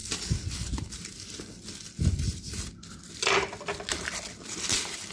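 Thin plastic courier bag crinkling and tearing as it is slit with a knife and pulled open by hand. The loudest, sharpest rustle comes about three and a half seconds in.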